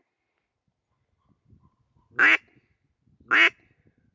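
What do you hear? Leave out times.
Mallard hen quacking on a duck call: a quick run of about seven quacks.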